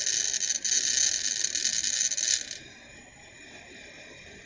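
Long, deep inhalation drawn through the hose and mouthpiece of an Airlife incentive spirometer, a lung exercise done after long bed rest. It makes a steady, high airy hiss that is strong for about three seconds and then fainter.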